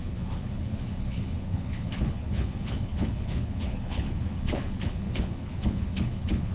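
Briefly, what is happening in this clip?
Kitchen knife chopping squash into strips on a plastic cutting board.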